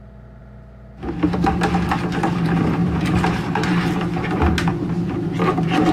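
Metal tongs and live crabs' hard shells clicking and scraping inside a plastic bucket as crabs are grabbed out one by one, over a steady low hum; this starts about a second in, after brief quiet.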